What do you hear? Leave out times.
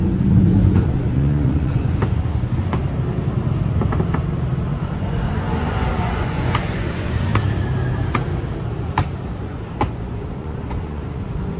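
Steady city street traffic: a continuous low rumble of passing cars and motorbikes.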